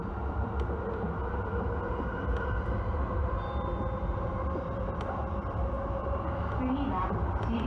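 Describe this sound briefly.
Yamanote Line electric commuter train running along the track, heard from on board.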